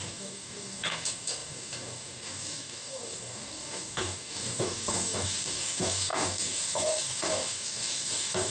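Pounded onions frying and sizzling in a nonstick frying pan, stirred and scraped with a spatula. The stirring strokes come thicker and louder about halfway through.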